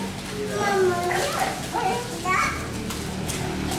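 Group chatter of children and adults, with high-pitched children's voices calling out.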